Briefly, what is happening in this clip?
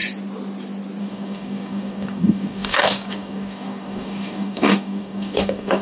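Clicks and knocks of a camera lens and a Viltrox EF-EOS M2 speed booster adapter being taken off and fitted to a Canon EOS M camera's lens mount: a series of separate sharp clicks, with a faint steady hum underneath.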